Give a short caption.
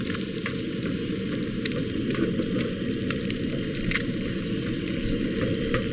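Eggs frying and sizzling in a skillet on a propane camp stove, with scattered clicks and scrapes as a wooden spoon stirs and scrambles them and pepper is ground over the pan.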